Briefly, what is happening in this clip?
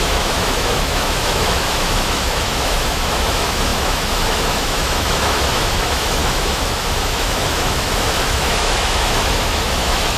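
Waterfall heard from close behind the falling sheet of water: a loud, steady rush of water.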